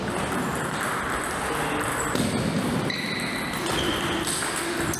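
Table tennis ball being struck by bats and bouncing on the table during a rally: a few sharp hollow clicks, the loudest a little over two seconds in.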